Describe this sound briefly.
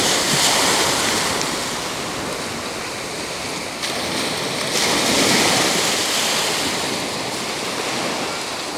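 Small Gulf of Mexico waves breaking and washing up the sand.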